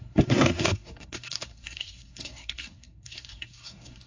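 Cardboard shipping box being handled and opened: a loud rip lasting about half a second near the start, then scattered rustles and light knocks.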